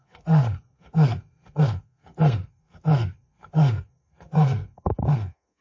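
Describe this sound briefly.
Male African lion roaring: a few short calls.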